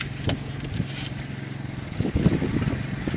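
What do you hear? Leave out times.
Four-wheeler ATV engine running steadily at low speed while towing a roping dummy.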